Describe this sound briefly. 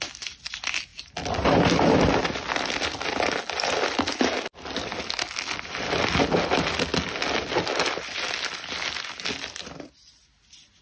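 Gym chalk being crushed, a dense gritty crunching in several takes cut abruptly together.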